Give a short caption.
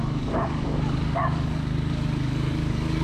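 A dog barking in short, separate barks.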